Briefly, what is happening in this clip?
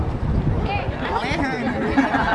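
Several people talking and chatting over one another.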